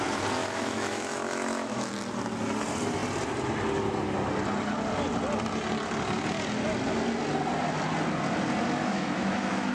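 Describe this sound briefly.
Several Bomber-class stock car engines running and revving around a short oval track, their pitch rising and falling as they lap.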